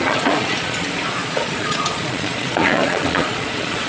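Kothimbir vadi fritters deep-frying in hot oil with a steady sizzle. A slotted metal spoon turns them in the pan, knocking briefly against it about half a second in and again near three seconds.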